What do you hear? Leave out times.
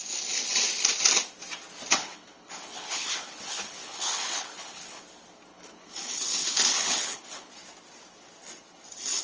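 Scissors cutting through a thick foam sponge sheet.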